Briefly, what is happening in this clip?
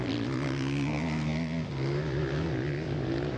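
Several motocross bikes racing past, their single-cylinder engines revving up and down with each throttle change, overlapping and rising and falling in pitch throughout.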